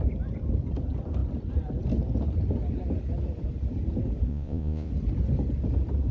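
Wind buffeting the microphone over the steady low rumble of a pickup truck driving along a rough dirt track, with a few light knocks.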